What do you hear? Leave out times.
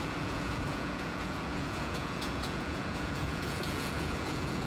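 Ride noise inside an R160A subway car running along the track: a steady rumble of wheels on rails with occasional sharp clicks.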